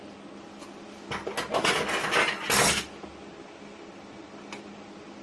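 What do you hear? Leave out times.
Small hard parts and tools being handled on a workbench during reassembly of a record player's controls.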